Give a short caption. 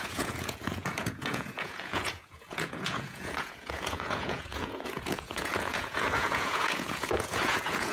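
Ice skate blades scraping and carving on rink ice, with many sharp clacks of a hockey stick striking a puck and the ice during stickhandling and shots.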